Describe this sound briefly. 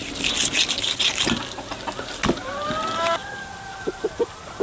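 A large kitchen knife cutting raw meat on a wooden board.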